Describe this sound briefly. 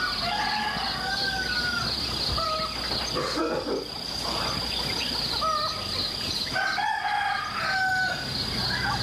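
Roosters crowing again and again, several calls overlapping, over a steady high-pitched pulsing drone.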